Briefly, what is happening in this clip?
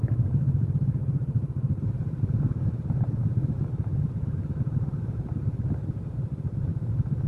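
Motorcycle engine running steadily while riding, a low, even engine note.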